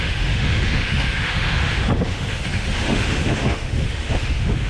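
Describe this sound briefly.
Wind buffeting the microphone over the rolling of mountain bike tyres on loose dirt and gravel, as one steady rushing noise.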